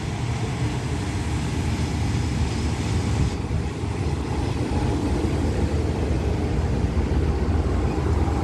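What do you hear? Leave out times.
Diesel railcar train rolling in alongside the platform, its underfloor diesel engines giving a steady low drone as the cars slide past and slow for the stop.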